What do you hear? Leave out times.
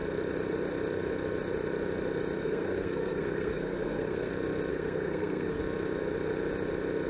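A steady engine hum, running at an unchanging level.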